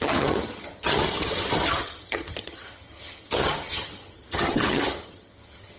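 Crinkled cardboard packing material rustling and crunching as it is pulled out of a large cardboard box by the handful, in several short bursts.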